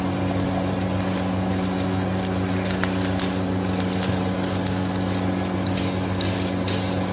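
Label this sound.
spoon and pan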